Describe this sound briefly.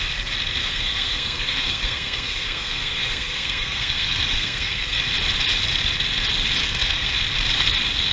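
Motorboat running at speed across open water.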